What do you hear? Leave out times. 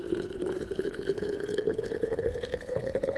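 Water pouring into tall glass jars of cranberries and sugar, the pouring tone rising steadily in pitch as each jar fills.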